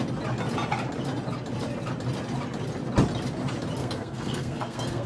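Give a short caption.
Coin-operated mechanical horse ride running.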